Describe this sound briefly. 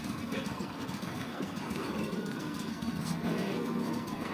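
Small tiller outboard motor on a flat-bottom boat running at low speed while the boat is driven onto its trailer.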